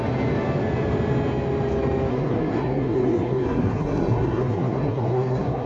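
Belkommunmash BKM-32100D trolleybus running, heard from inside the cabin: the electric traction drive whines in several tones that glide slowly downward over a steady low rumble of the road.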